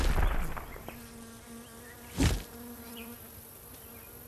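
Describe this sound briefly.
Buzzing of a flying insect, a steady fly-like drone.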